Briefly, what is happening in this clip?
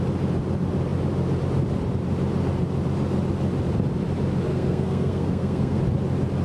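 A ferry under way: a steady low drone of the ship's engines over the rushing of the churned wake water, with wind buffeting the microphone.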